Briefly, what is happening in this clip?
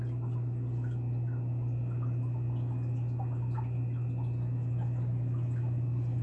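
Aquarium water trickling and dripping from the filter, over a steady low hum.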